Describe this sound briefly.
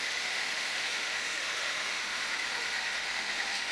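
Sawmill band saw running steadily with a high whine.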